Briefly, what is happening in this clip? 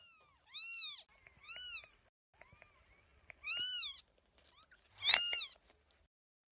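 Cats meowing: a series of separate meows.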